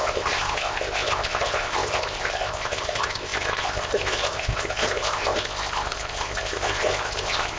brook gurgling
Brook (small stream) flowing noisily, recorded on Zoom H2 in the south of sweden.